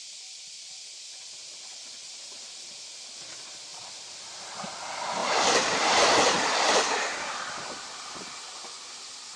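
JR Shikoku 2700 series diesel limited-express train passing close by. It builds up, peaks with a few wheel knocks over rail joints, then fades as it moves away.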